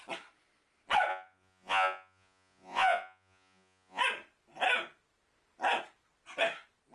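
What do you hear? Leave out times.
Corgi puppy barking over and over at a toy ball.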